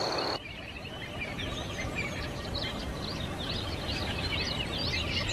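Crickets trilling, cut off suddenly about half a second in; then faint chirping of small birds, many quick short calls.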